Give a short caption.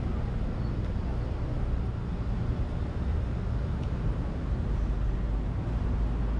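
Steady street traffic noise with a strong low rumble.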